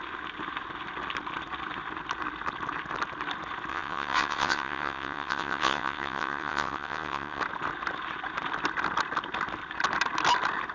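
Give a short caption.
On-board ride noise of a mountain bike on a gravel track: the tyres crunch over loose gravel under a steady rumble, with frequent small clicks and knocks as the bike rattles over the stones.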